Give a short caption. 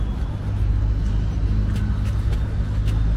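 City street sound dominated by a motor vehicle's engine running, a steady low rumble with a faint hum, and light scattered ticks over it.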